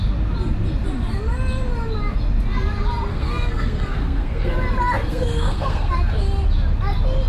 新瓦屋客家文化保存區, Zhubei City - Taiwan traditional building preservation area
Taiwan traditional building preservation area, Traffic sound, sound of the birds, Child